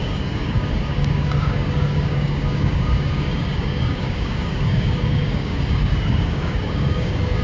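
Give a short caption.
A train standing at a station platform, its engine or traction equipment humming steadily with several faint, constant whining tones.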